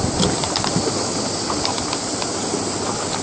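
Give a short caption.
Steady high-pitched chorus of insects.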